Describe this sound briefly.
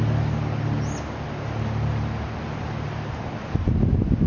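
A steady low engine drone that swells and fades.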